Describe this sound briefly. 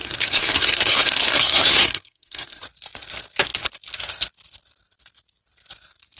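Clear plastic packaging crinkling as it is handled and pulled open by hand, in dense, uneven bursts.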